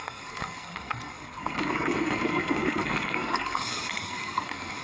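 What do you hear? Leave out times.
Scuba regulator breathing heard underwater.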